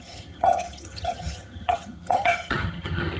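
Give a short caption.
A wooden spoon knocking and scraping against a frying pan and a glass bowl as cooked chilli peppers are tipped in, with separate clinks and knocks.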